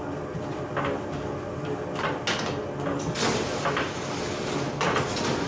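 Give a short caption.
Bakery kitchen work.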